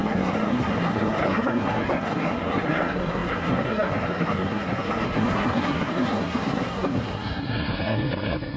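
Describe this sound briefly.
Kubota tractor's diesel engine running as the loader tractor drives.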